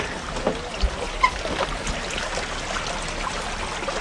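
Water trickling in a shallow pool, a steady trickle with a few short clicks near the start and about one and a half seconds in.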